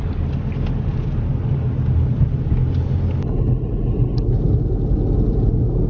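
Steady low rumble of road and engine noise inside a car's cabin while driving.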